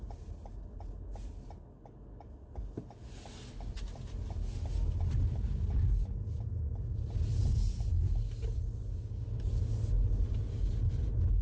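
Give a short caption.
Low rumble of a car driving, heard from inside the cabin.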